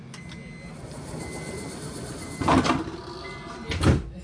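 Two loud thuds about a second and a half apart, the second the louder, over a low rumble that builds slowly.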